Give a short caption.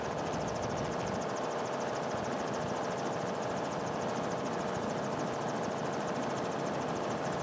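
Helicopter running steadily, heard from on board.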